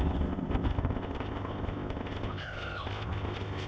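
Polaris RZR 1000 side-by-side driving along a dirt offroad track, its engine running steadily under way, heard from inside the open cab with heavy wind noise on the microphone.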